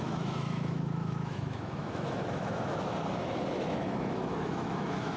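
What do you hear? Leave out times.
Steady outdoor background noise: a low hum and rumble under a broad hiss.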